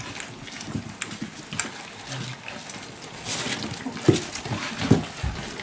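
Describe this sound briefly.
A litter of three-week-old puppies lapping and slurping their first soft food from a stainless steel saucer dish, with scattered small clicks and knocks and a few louder ones.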